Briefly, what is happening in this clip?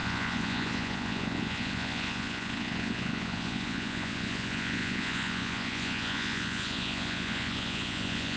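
Eurocopter EC135 twin-turbine helicopter in a low hover, its rotors and turbines running at a steady, loud level with a thin high whine over the rotor noise.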